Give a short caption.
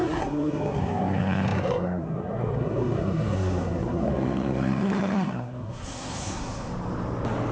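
A string of cars passing one after another at speed, their engine notes climbing and falling as each goes by, with a rush of tyre and wind noise at each pass.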